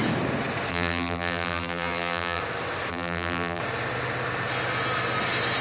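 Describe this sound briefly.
Lead diesel-electric locomotives of a BNSF iron ore train, a GE ES44AC and an AC44CW, with their engines droning as the train approaches.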